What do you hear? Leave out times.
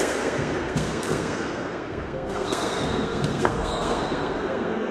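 Scattered thuds and knocks of a squash ball and footsteps, echoing around a squash court.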